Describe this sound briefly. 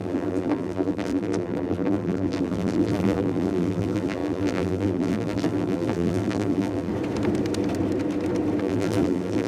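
Heavy rain drumming on a car while it drives a wet road, heard from inside the cabin.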